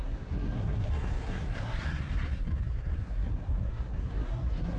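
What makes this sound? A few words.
skis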